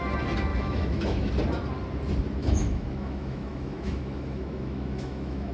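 Sliding passenger doors of a Keihan train closing: a short run of tones, then the door leaves meet with a knock about two and a half seconds in. A steady low hum from the stopped train runs underneath.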